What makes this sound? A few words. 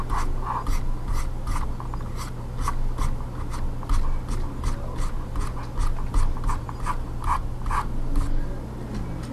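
stylus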